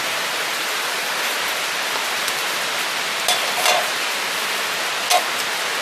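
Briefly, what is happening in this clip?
Steady hiss of running water or rain.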